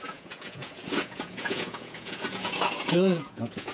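Metal gas cartridges clinking together and their plastic shrink-wrap crinkling as one is pulled out of the pack. A short vocal sound comes about three seconds in.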